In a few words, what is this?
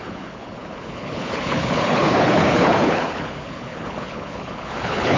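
waves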